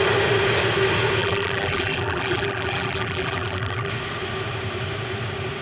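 Loaded iron-ore train's wagons rolling past on a downgrade with their brakes applied, the rumble of wheels carrying a steady high squeal. The sound fades steadily as the end of the train draws away.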